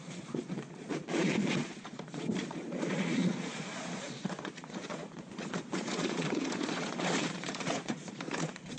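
Plastic wrapping crinkling and cardboard packing rustling as a new aircraft engine cylinder assembly is lifted out of its shipping box, in irregular bursts with a few handling knocks; the loudest rustles come about one and a half seconds in and again near the end.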